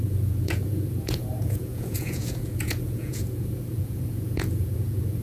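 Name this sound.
room tone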